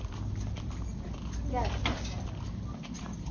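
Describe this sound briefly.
Footsteps knocking on a hard store floor over a steady low hum.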